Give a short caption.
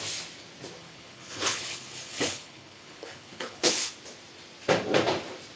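Irregular brief knocks and rustles, about half a dozen spread unevenly, from objects being handled.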